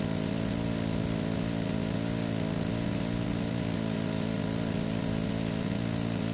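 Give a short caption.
An outrigger fishing boat's engine running steadily.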